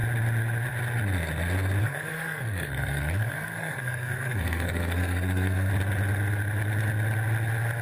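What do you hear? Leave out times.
Superkart's two-stroke engine revved in repeated throttle blips.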